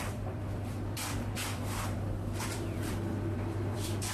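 Soft, irregular shuffling and rustling noises, roughly every half second, as someone moves about, over a steady low hum.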